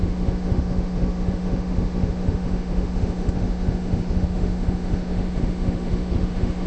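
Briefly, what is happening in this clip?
Steady electrical mains hum with a faint hiss on the recording's audio feed, unchanging throughout.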